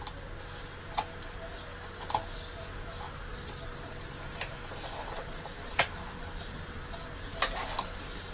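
Scattered light clicks and taps of a screwdriver and hands against a plastic desk fan's grille and housing, at irregular intervals.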